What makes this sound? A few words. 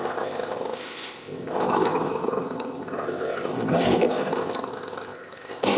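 lion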